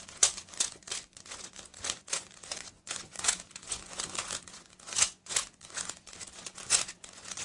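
Stickerless plastic 3x3 speed cube being scrambled by hand: rapid, irregular clicking and clacking as its layers are turned.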